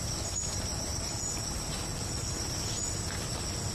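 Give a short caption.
Crickets and other insects trilling in a steady, high-pitched chorus.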